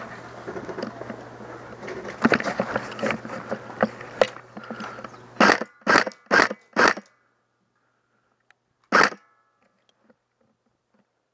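MP5-style airsoft gun fired in four quick short bursts about half a second apart, then one more a couple of seconds later. Before the shots there is gear rustling and footsteps on dirt.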